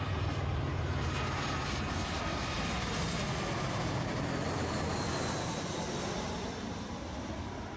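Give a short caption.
Small twin-engine propeller plane flying overhead, a steady engine drone that falls in pitch as it passes.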